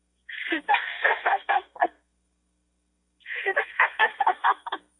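Two bouts of a person laughing, each a quick run of short pulses of about a second and a half, with a pause between them; the sound is thin, as over a phone line.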